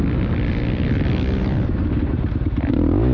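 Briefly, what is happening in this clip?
Motocross dirt bike engine at speed.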